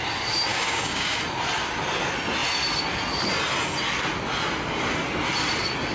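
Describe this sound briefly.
Slow-moving steam locomotives, among them Bulleid West Country class Pacific 34007 Wadebridge, squealing and rubbing as they roll.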